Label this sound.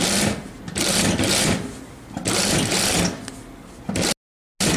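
sewing machine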